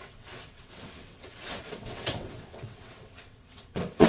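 Scattered handling noises from someone working at a desk: a few soft knocks, then two knocks close together near the end, the second much louder, like something set or bumped down.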